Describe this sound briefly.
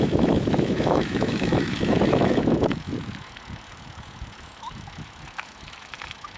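Electric bicycle riding along a dirt and gravel path, its tyres rolling.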